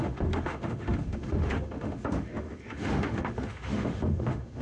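Wooden tobacco sticks clattering and knocking together as they are handled and stacked in a pickup truck bed, in many irregular knocks.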